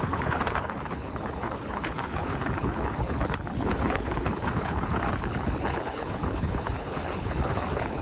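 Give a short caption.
Wind rushing over the microphone of a moving Segway Ninebot GoKart Pro electric go-kart, with tyre noise and many small crackles from rolling over sandy pavement.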